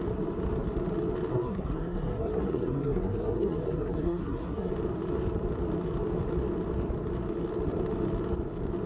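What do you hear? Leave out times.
Steady rush of wind and tyre rumble picked up by a camera mounted on a racing bicycle riding at race speed, loud and unbroken.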